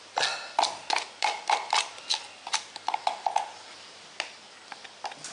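Metal spoon tapping and scraping against a plastic cup and a small metal cup as thick rice-flour batter is scooped out: a quick run of sharp clicks, about three a second, some with a short ring, thinning out over the last two seconds.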